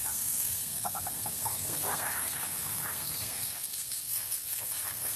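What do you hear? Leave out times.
Compressed-air blow gun hissing as it blasts sanding dust off a primed electric-guitar body before painting.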